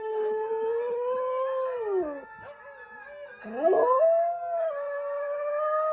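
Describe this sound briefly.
Siberian husky howling.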